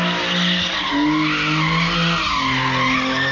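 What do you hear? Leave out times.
A car spinning donuts: its engine held at high revs, dropping and climbing back a few times, with the rear tyres spinning and squealing on the asphalt the whole time.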